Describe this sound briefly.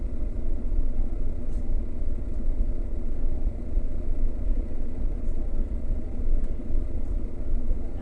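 Irisbus Crealis 18 GNV articulated bus heard from on board, its natural-gas engine running steadily with a deep rumble.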